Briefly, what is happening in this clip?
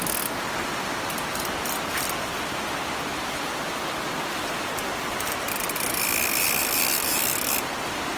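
Steady rush of river current, with light mechanical ticking in places.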